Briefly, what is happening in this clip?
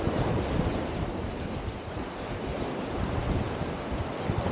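Small sea waves breaking and washing up a sandy beach.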